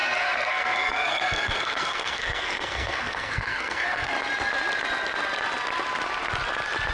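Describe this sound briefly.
Audience applauding, with high-pitched cheering voices.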